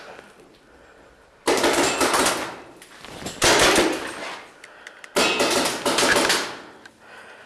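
Paintball markers firing in three rapid bursts of shots, each about a second long.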